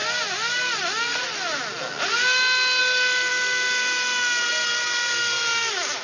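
Corded electric hand drill boring a hole through a metal square-tube frame. The motor's whine dips and wavers as it bogs under load for the first two seconds, then holds a steady high pitch until it winds down near the end.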